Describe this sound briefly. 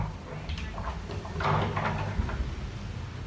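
Metal knocks and rattles of an old euro profile cylinder lock as it is turned with its key to line up the cam and worked out of the door's lock case.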